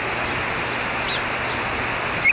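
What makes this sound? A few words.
osprey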